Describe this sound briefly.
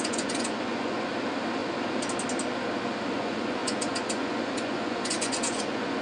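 Tektronix DPO7254 oscilloscope booting up: its cooling fans run with a steady whir.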